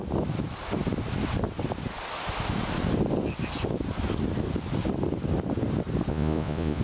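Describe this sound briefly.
Wind buffeting the microphone: a loud, rushing rumble that swells and eases in uneven gusts.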